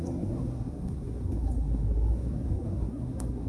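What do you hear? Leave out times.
Steady low rumble of a car heard from inside the cabin as it creeps along at slow speed: engine and road noise.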